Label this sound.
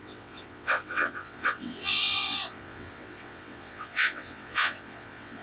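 knife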